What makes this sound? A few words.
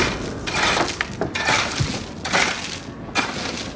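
rake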